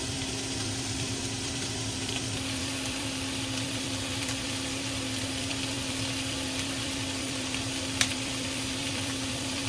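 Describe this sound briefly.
Food sizzling on an induction hob: a steady frying hiss with a low electrical hum under it and a couple of sharp utensil clicks.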